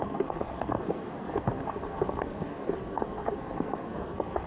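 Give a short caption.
Steady rain falling on lake water and on a rain jacket close by, with many irregular sharp drop hits over an even hiss.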